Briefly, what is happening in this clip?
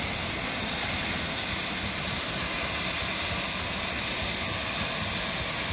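Steady hiss of steam escaping from GWR Castle-class steam locomotive 5029 Nunney Castle as it runs slowly into the platform, a white plume of steam showing low down by its front wheels.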